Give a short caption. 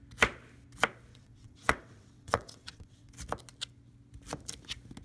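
Chef's knife chopping pineapple into chunks on a plastic cutting board, each stroke a sharp knock of the blade on the board.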